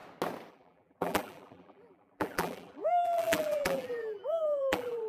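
Fireworks bursting: about seven sharp bangs that each trail off. In the second half a loud, long falling tone starts twice over them.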